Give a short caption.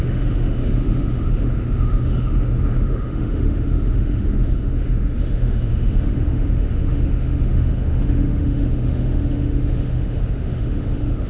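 City street traffic: a steady low rumble of cars and engines, with a steady hum underneath and a couple of brief knocks.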